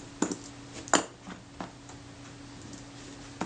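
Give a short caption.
Small metal clicks and taps of a small screwdriver working on the screws and parts of a Prontor-type leaf shutter mechanism. There are a handful of sharp clicks.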